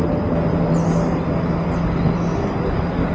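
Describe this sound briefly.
City park ambience.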